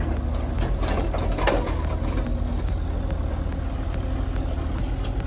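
Two mini excavators' diesel engines running steadily as they dig wet mud, with a few sharp clanks and knocks from the working machines, the loudest about one and a half seconds in.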